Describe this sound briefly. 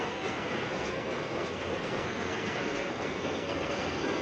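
New York City Subway R188 train on an elevated steel track.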